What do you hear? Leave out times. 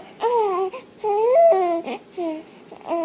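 Newborn baby crying.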